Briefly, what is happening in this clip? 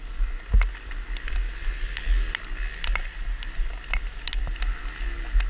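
Enduro dirt bike ridden slowly through deep mud, heard muffled from the rider's helmet: a steady low rumble with scattered sharp clicks and knocks.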